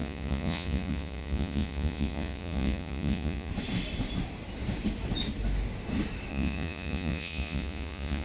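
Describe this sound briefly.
Indian Railways passenger coaches rolling past a station platform, wheels clattering over rail joints, louder early on and easing off.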